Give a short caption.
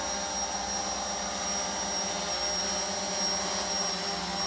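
Quadcopter drone hovering close to the ground.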